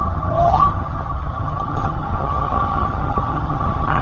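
Plastic windshield cowl trim being worked loose by hand, with a low rumble of handling noise, one short rising squeak about half a second in and a few light clicks near the end.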